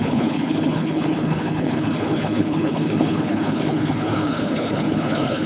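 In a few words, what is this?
engine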